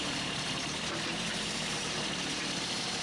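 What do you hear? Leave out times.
Kubota B8200 compact tractor's three-cylinder diesel engine running steadily, driving the backhoe hydraulics as the boom and bucket dig.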